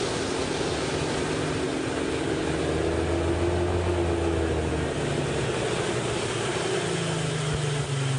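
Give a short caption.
Bass boat's outboard motor running under way, with a steady rush of wind and water.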